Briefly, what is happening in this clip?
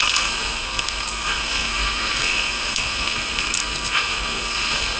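Scattered clicks, ticks and light rattles from a cast net and a plastic bucket being handled, as a small fish is taken from the net and dropped in among other fish.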